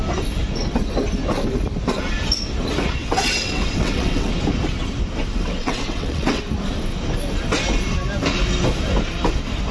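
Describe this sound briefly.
Train running along the track.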